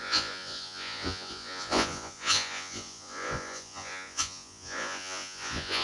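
Footsteps and trekking-pole taps on a steep dirt mountain trail: a few sharp, irregular clicks and knocks, with soft breathing between them.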